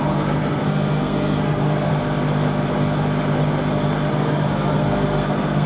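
Steady low electrical hum with a hiss behind it, unchanging throughout.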